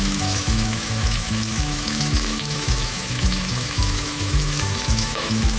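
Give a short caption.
Sliced onions and ginger sizzling steadily in hot cooking oil in a pot, with a few sharp knocks along the way.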